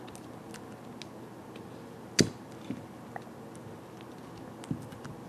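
Light handling of a chrome beltline molding assembly, with small scattered clicks as tape is picked off its end and one sharp click of metal about two and a half seconds in.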